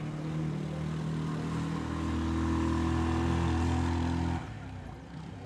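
A motor vehicle's engine running steadily and growing louder as it draws near, then cutting off abruptly about four and a half seconds in, leaving quieter street ambience.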